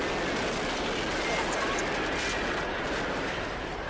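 Steady, loud roar of SpaceX Starship's Super Heavy booster lifting off on its 33 Raptor engines.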